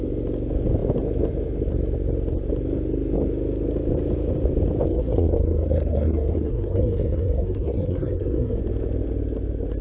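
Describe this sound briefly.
Honda NC700 motorcycle's parallel-twin engine running at low speed over a rocky dirt track, with loose stones and parts of the bike clattering.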